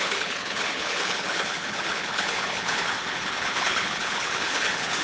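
Grain auger driven by a small gas engine, running steadily, with grain rattling up the tube and pouring from the spout.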